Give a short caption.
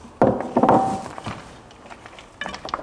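Wooden spoon stirring a thick, creamy pasta and vegetable mix in a cast-iron pan, with scattered clunks and scrapes of the spoon against the iron.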